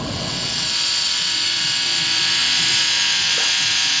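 Electric scissors buzzing steadily as they cut through cloth, faint, building up over the first second.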